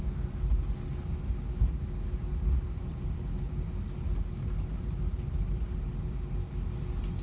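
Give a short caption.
Cabin noise inside an Airbus A320 taxiing: a steady low rumble from the engines at idle and the wheels rolling on the taxiway, with a faint steady hum over it.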